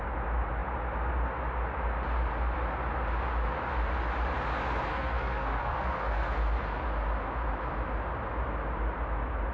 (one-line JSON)
{"title": "Schlossufer, Düsseldorf, Deutschland - Düsseldorf, Rheinufertunnel", "date": "2012-11-19 13:45:00", "description": "Inside the Rheinufertunnel, an underearth traffic tunnel. The sound of the passing by traffic reverbing in the tunnel tube.\nThis recording is part of the exhibition project - sonic states\nsoundmap nrw - topographic field recordings, social ambiences and art placess", "latitude": "51.23", "longitude": "6.77", "altitude": "33", "timezone": "Europe/Berlin"}